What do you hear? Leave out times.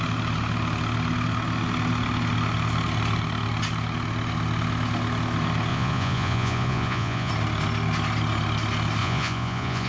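Tractor diesel engine running steadily under load, driving a mounted mower through long grass.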